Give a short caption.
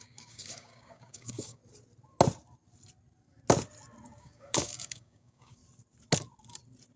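Chopping with a blade.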